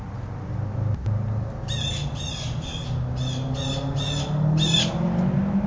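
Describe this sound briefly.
A bird calling: a quick series of about eight short calls.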